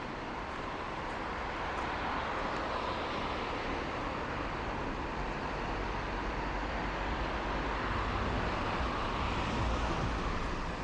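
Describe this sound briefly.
Road traffic: cars driving past, each one swelling and fading.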